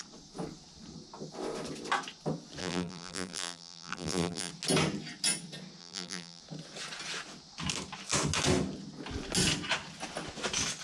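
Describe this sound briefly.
Irregular clicks, clacks and scrapes of hand-tool work on furnace parts: plastic and sheet-metal pieces being handled and trimmed with aviation tin snips.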